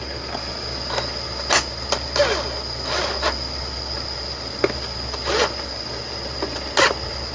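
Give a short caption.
Hand screwdriver driving the lid screws into a plastic junction box: a dozen or so irregular clicks, taps and short scrapes of the tool and the plastic case.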